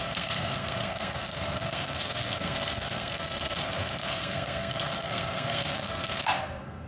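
Stick-welding arc crackling and sizzling on a 3.2 mm electrode at about 80–90 A, fed by a small IGBT inverter welder, with a steady whine under it. About six seconds in it cuts off suddenly as the 900 W household supply's MCB trips and the welder goes dead.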